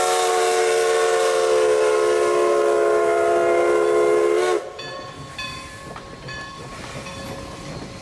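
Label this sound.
steam whistle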